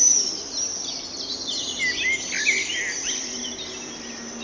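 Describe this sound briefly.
Woodland birdsong: several birds chirping and trilling in quick, high notes.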